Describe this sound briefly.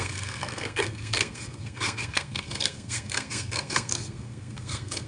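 Scissors snipping through construction paper, faint: many short cuts in a row, with the paper rustling as it is handled.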